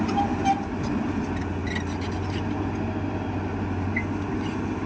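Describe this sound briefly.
Liebherr 954 demolition excavator's diesel engine running steadily.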